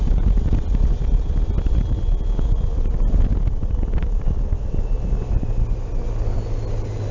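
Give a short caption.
ATV engine and wind buffeting while riding along a road.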